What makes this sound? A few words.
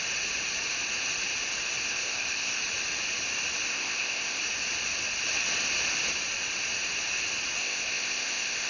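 waterfall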